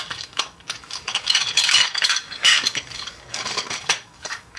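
Hard plastic parts of a Play-Doh crank extruder clicking and rattling against each other as it is handled, in a dense run of clicks that is busiest in the middle.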